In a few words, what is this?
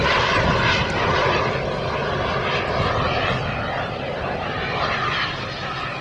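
model jet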